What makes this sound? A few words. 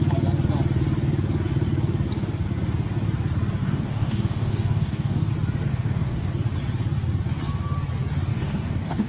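vehicle engine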